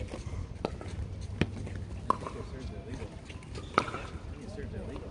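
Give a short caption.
Pickleball paddles striking a plastic ball, sharp pops at irregular intervals through rallies, with voices and a low rumble underneath.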